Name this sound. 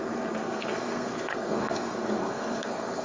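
clicks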